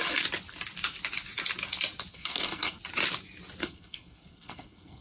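A football trading-card pack's wrapper being torn open and crinkled by hand: a quick run of crackles and rips that stops about three and a half seconds in.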